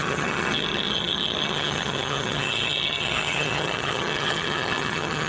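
Heavy city bus traffic passing close by with engines running, and a vehicle horn sounding twice: a short blast about half a second in and another just before the middle.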